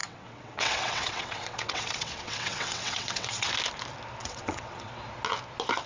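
Dry sheets of roasted seaweed (gim) crackling and crinkling in a plastic bag as they are pulled out and laid on a wooden board. Near the end come a few sharp clicks of a spoon knocking against a plastic container.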